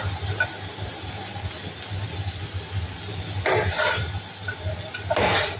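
Wooden spatula scraping sev around a non-stick pan while serving it onto a plate, with two sharp knocks about three and a half and five and a half seconds in. A steady low hum runs underneath.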